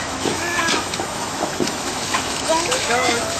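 Indistinct voices of people talking, in short snatches, over a steady hissing, crackling background noise.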